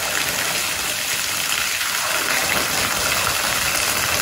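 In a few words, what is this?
waterfall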